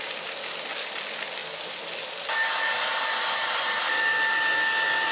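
Water spraying from an overhead shower head, a steady hiss. About two seconds in it switches suddenly to a hand-held hair dryer running, a steady blowing with a constant whine.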